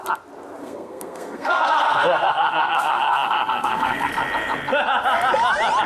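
Several people laughing and shrieking in quick pulses. The laughter drops to a brief lull about half a second in and picks up again at full strength just under two seconds in.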